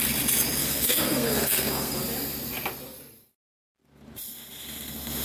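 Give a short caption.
TIG welding arc hissing and crackling as filler rod is fed into a joint on steel exhaust tubing, over a steady electrical hum.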